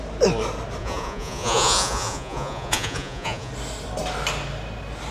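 A man breathing hard after the last rep of a lat-pulldown set: a short falling grunt about half a second in, then a heavy exhale around two seconds in. A few sharp clicks are heard as well.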